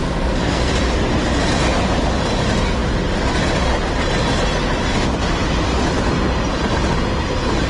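Freight train cars, tank cars and covered hoppers, rolling past close by: a steady, loud rumble of steel wheels on the rails.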